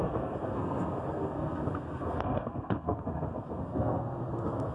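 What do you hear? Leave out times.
Heavy thunderstorm rain pouring steadily over a continuous low rumble.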